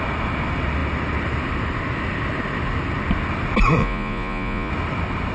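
Steady outdoor background noise with one short, sharp thump about three and a half seconds in, preceded by a faint click.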